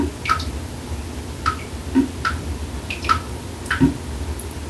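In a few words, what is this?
water drip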